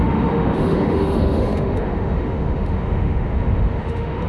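Wind rumbling and buffeting on the microphone, with a brief high hiss about a second in.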